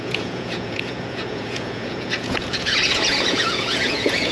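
Spinning reel's drag squealing as a hooked smallmouth bass takes line, starting about three seconds in and wavering in pitch, over the steady rush of river water. A few sharp ticks come before it.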